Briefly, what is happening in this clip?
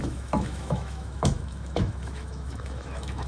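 Minced meat frying in a pan and being stirred.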